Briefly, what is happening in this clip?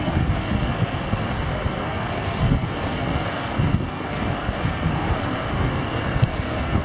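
Ocean surf breaking on a coral reef: a steady rushing wash of waves, with wind buffeting the microphone.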